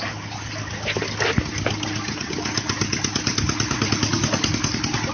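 Fishing boat's engine running with a rapid, even beat that grows louder toward the end.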